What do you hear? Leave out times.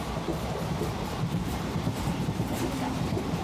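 Express passenger train coach running at speed: a steady rumble of wheels on rail with repeated sharp clicks and knocks, heard at the coach's open doorway.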